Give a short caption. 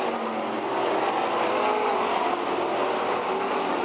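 Several outlaw street stock dirt-track race cars running at racing speed around the oval. Their engines overlap in a steady, loud sound, with pitches rising and falling as the cars come off the throttle and back on through the turns.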